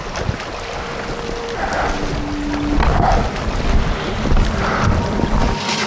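Lake water lapping against shoreline rocks, with light wind; a single soft knock about two and a half seconds in.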